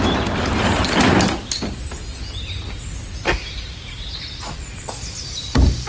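Wooden dresser rolling on small wheeled furniture dollies across concrete: a rattling rumble that stops with a sharp knock about a second in. A few light clicks follow, then a heavy thump near the end as a wooden drawer is set down on the concrete.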